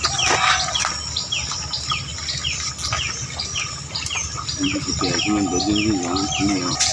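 A small bird repeating a short falling chirp about twice a second, with one sharp click about a second in and a wavering lower call near the end.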